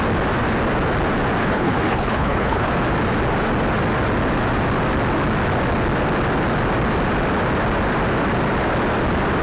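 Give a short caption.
Heavy wind rush and road noise on a motorcycle-mounted camera at highway speed, loud and unbroken, with a low steady engine hum underneath.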